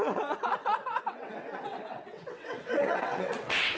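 Several people laughing and shouting excitedly, with a short, sharp noisy burst near the end.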